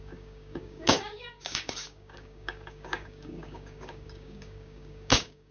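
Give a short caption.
Hand-tool clicks and snaps from work on a CRT TV circuit board.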